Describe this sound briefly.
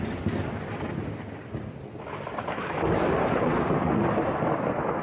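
Two claps of thunder, each a sudden crack that rolls off into a long, fading rumble.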